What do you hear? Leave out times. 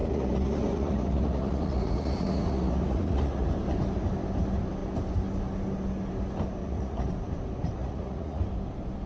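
Hong Kong MTR Light Rail two-car train rumbling past over the junction's points and rails with a steady hum.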